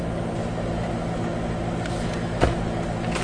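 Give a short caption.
A steady hum in the room, with a few light knocks and clicks as items are handled and set down on a table.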